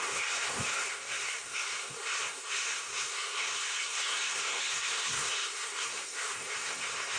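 Airbrush spraying a light coat of black paint through a stencil: a steady hiss of air and paint that swells and eases slightly as the trigger is worked.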